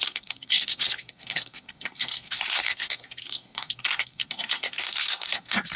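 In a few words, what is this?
foil wrapper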